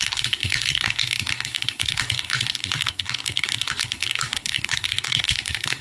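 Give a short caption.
Continuous typing on a custom 60% mechanical keyboard, a TGR x Singa HK Unikorn with an aluminium half plate in an O-ring tray mount, fitted with lubed Cherry Ultraglide Black linear switches and GMK keycaps: a dense, steady run of keystroke clacks.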